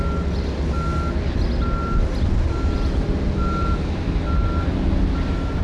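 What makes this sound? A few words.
concrete mixer truck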